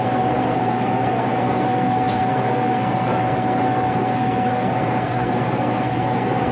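Steady room hum and hiss with a faint constant whine, and a few faint ticks in the middle.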